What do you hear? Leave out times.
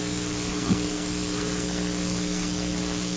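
Steady electrical mains hum with faint tape hiss on an old videotape recording.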